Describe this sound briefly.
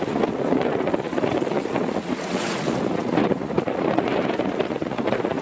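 Steady wind buffeting the microphone, over choppy harbour water sloshing against the pontoon.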